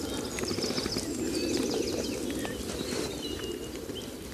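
Small birds chirping and singing in many short calls, over a steady low rushing noise.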